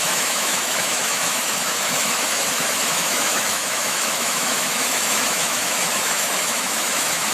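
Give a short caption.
Small waterfall pouring over rock into a pool: a steady, unbroken rush of falling water.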